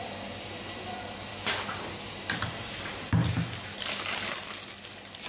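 Plastic wrapping of a packet of cheese slices crinkling as it is handled and opened. A few sharp clicks come first, then one heavier knock about three seconds in.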